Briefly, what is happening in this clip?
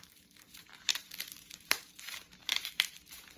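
Plastic bubble wrap crinkling and crackling in irregular bursts as it is pulled off and handled.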